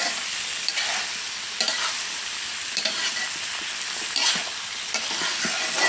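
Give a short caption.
Pumpkin, amaranth greens and shrimp sizzling in a wok.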